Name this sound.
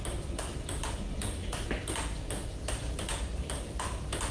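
table tennis ball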